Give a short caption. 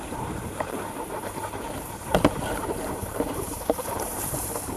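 Snowboards scraping and carving over groomed snow, mixed with rushing wind on the moving camera's microphone.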